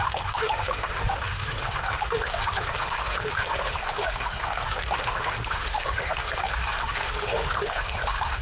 Walhain, Belgique - The river Orne
Recording of the river Orne, in a pastoral scenery. The Sart stream and the camping d'Alvaux ambience.
Recorded with Audioatalia microphones in front of the water.
Walhain, Belgium, 10 April 2016, 16:30